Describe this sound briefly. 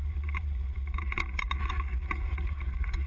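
ATV engine running steadily as the quad travels over a rough dirt trail, with a heavy low rumble and frequent short knocks from the bumps.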